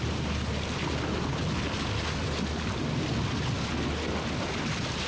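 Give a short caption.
Steady rush of water along a moving boat's hull and wind on the microphone, over the low steady drone of the outboard engine.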